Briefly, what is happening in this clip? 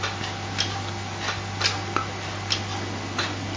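Wooden escapement of a Wood Trick plywood pendulum wall clock ticking: the escape wheel and anchor give a steady run of sharp wooden ticks, some louder than others.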